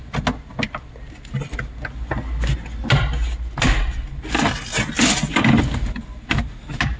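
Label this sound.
power drill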